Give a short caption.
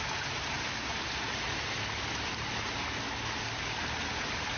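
Small rock waterfall splashing into a garden pond: a steady rush of falling water.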